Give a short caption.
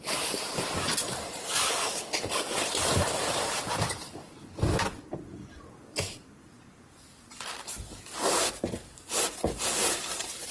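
Fabric rustling with irregular small knocks, clicks and scrapes as gear is handled and camouflage-print fabric is hung inside a small van's cargo area, broken by brief quiet gaps.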